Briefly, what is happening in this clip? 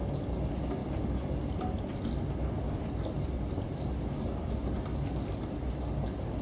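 Layered ambience of a washing machine droning through its cycle, mixed with a running shower and rain heard from indoors.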